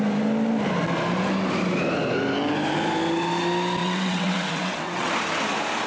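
Lifted mud truck's engine at full race: held at steady revs at first, a brief dip about half a second in, then climbing steadily in pitch as it accelerates down the dirt drag strip. A broad rush of engine and tyre noise follows as it passes close, about five seconds in.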